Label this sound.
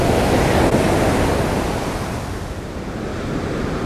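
ocean surf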